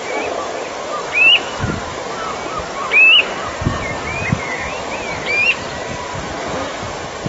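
Wading birds calling on a mudflat: three sharp, clear whistled notes that rise and fall, about two seconds apart with the middle one loudest, over soft scattered twittering.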